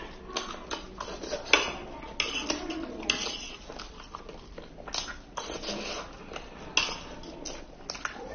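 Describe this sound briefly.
Metal fork clicking and scraping against a plate as noodles are scooped up, in irregular sharp ticks, with chewing sounds in between.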